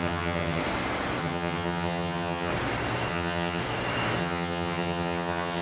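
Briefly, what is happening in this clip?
Loud, steady machinery noise of a brewery packaging hall, with conveyors and packaging machines running.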